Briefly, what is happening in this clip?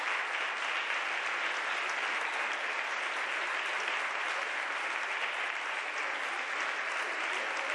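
Audience applauding in a long, steady, unbroken round of clapping.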